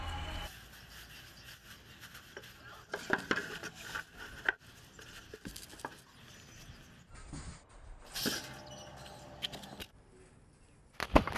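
Handling noise from dry straw and cardboard being pushed into place: rustling, scraping and scattered light taps and clicks, with a few sharper knocks.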